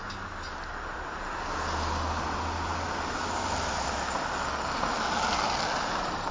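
Road traffic: cars passing on a city street, with tyre and engine noise that swells about two seconds in and eases off near the end.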